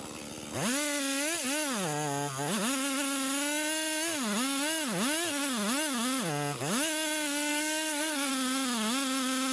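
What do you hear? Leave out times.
Gasoline chainsaw cutting into a large tree trunk, its engine pitch rising and dipping as the chain bites under load.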